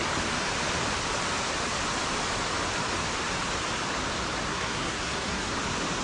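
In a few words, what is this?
stream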